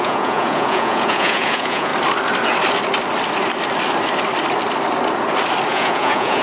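Thin plastic carrier bag rustling and crinkling as it is handled close to the microphone, with a steady airliner cabin hum beneath.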